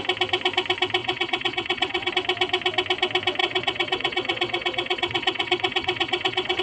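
Homemade air compressor, a belt-driven compressor powered by a 775 DC motor, running steadily while it pumps air into a balloon, with an even, rapid pulsing of about eight compression strokes a second.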